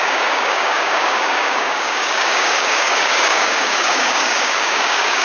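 Meat sizzling over a campfire: a steady, rain-like hiss that turns brighter and a little louder about one and a half seconds in.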